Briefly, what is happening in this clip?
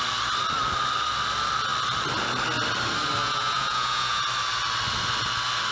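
MJX X101 quadcopter's electric motors and propellers whining loudly, heard close up from a camera on the drone itself. The whine holds steady but its pitch wavers, dipping and rising as the throttle changes in flight.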